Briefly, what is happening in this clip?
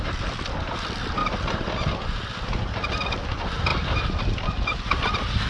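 Wind buffeting the microphone as an enduro dirt bike rolls slowly over a bumpy grassy slope, with scattered small knocks and rattles from the bike.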